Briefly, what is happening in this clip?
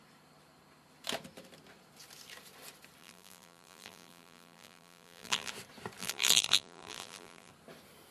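Hand handling noises: short rustles, scrapes and crackles from working with an LED strip and its backing.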